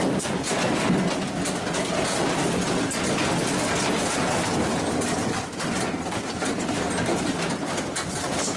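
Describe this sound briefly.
An office rattling and creaking as the building shakes in a strong earthquake: a continuous clattering of shaken fittings and furniture, thick with small knocks and rattles.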